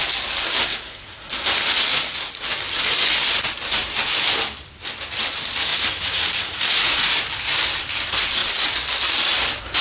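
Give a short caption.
Plastic packaging bag crinkling and rustling as it is torn open and the monitor stand base is pulled out.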